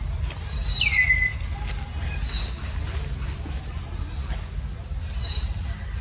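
Bird calls: a high whistle falling in pitch about half a second in, then a quick run of about five short rising chirps and one more a second later, over a steady low rumble.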